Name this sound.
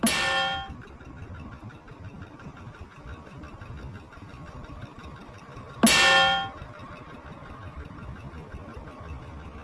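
motorcycle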